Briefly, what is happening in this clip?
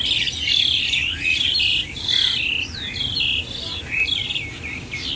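Morning chorus of many small birds: dense, overlapping short chirps and tweets.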